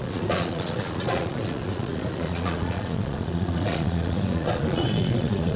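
Roadside food-stall ambience: a steady low rumble with a few short knocks and clinks of utensils at the griddle.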